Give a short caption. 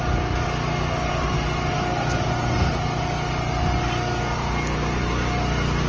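Urban street ambience dominated by a steady engine hum.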